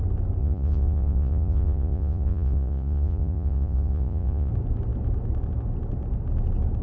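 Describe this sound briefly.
Pickup truck driving at road speed, heard from inside the cab: a steady low engine and tyre drone.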